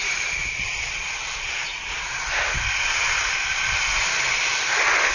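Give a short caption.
Garden hose shower-spray nozzle watering leafy plants: a steady hiss of spray splashing onto the foliage, swelling and easing as the spray is swept across the bed.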